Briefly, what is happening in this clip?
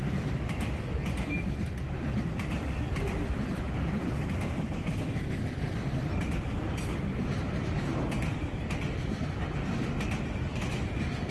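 Autorack cars of a freight train rolling past: a steady rumble of steel wheels on the rails, with repeated clicking as the wheels run over rail joints.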